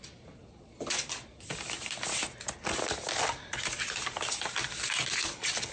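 Small merchandise items such as plastic-sleeved photocards and packaging being handled. After a quiet first second there is a rapid, irregular run of light clicks and crinkles.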